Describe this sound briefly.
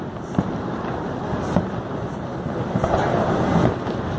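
Fireworks shells bursting: five sharp bangs at irregular intervals, over a steady background noise.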